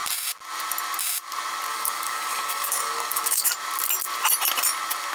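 MIG welder tack-welding steel square tubing: the arc's crackling hiss breaks off briefly twice in the first second and a half, then runs on, with sharper crackles toward the end.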